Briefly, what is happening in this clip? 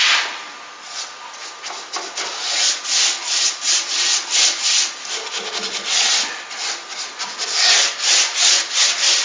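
A bristle paintbrush applying diluted shellac to a wooden cabinet top in quick, repeated back-and-forth strokes, making a dry swishing rub on the wood.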